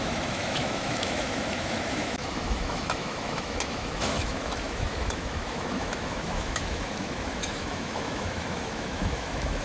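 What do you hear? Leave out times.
Steady rush of running water, with scattered sharp clicks and ticks over it.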